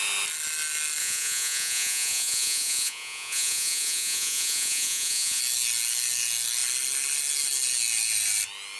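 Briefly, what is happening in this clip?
Handheld electric drill boring into a die-cast metal toy boom arm.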